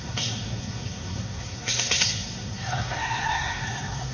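A rooster crowing once, a single drawn-out call in the second half. Before it come a few short, sharp clicks or rustles.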